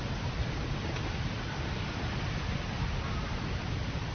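Steady outdoor noise: an even hiss over a strong low rumble, with no distinct animal calls or knocks.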